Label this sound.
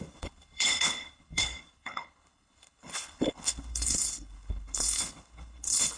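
ratchet wrench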